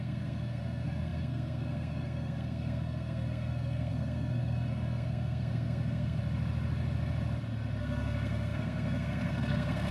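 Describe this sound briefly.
SAME Laser 110 tractor's diesel engine running under varying throttle, its pitch stepping up and down several times.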